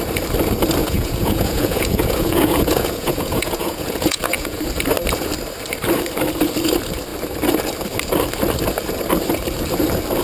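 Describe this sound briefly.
Downhill mountain bike ridden fast down a rough dirt forest trail: tyres on dirt and stones and wind on the microphone make a steady noise, with frequent sharp clicks and rattles from the bike over the rough ground.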